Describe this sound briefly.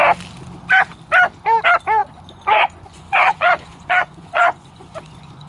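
Three young beagle pups baying as they run a scent track: a run of short, rapid barks broken by longer, drawn-out cries, coming in clusters with brief lulls.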